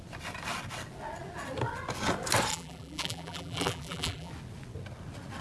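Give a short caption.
Hand-tool handling noises on a pine board: a steel rule clicking and rubbing against nails and wood, with a few sharp hammer knocks.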